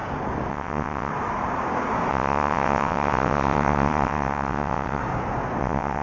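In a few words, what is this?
traffic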